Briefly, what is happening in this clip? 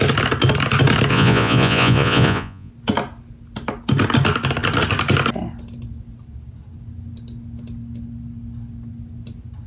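Fast typing on a compact mechanical keyboard.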